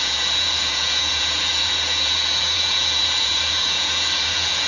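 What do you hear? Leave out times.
A wooden stirring stick knocks several times against a stainless steel pot.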